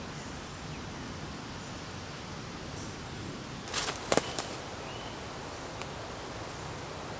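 Camping tarp being handled and pulled taut: a quick cluster of sharp clicks and rustles about four seconds in and a single click about two seconds later, over a steady quiet forest background with a few faint bird chirps.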